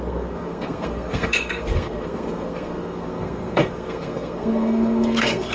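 A few light taps, then a metal baking tray picked up off the counter with a sharp clack, and an oven door pulled open with a short low hum and a cluster of clicks from its latch and hinge.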